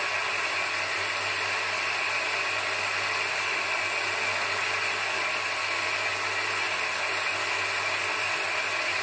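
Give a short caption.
Electric bench grinder running steadily with a low hum.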